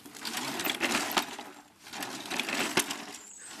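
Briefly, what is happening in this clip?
Lawn mower engine being cranked over without catching: a rattling, chugging turnover in three bursts separated by short pauses, with a few sharp clicks.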